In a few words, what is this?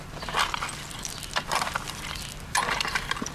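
rake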